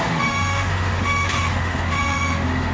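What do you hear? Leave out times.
Caterpillar 938G wheel loader's diesel engine working, its speed rising and falling.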